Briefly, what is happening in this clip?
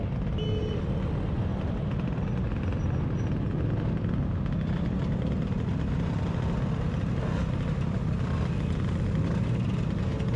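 Many motor scooters and a few motorcycles riding slowly past in a continuous procession, their engines running together in a steady, loud mass of engine noise.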